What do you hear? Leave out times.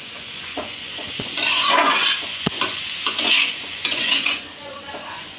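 Metal spatula scraping and stirring chopped bottle gourd in a metal kadai while it fries in oil with spices, the food sizzling.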